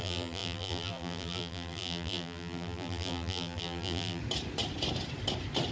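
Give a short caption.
Metal spatula and ladle scraping and clanking against a steel wok as egg and rice are stir-fried, many quick clicks over a steady low rumble.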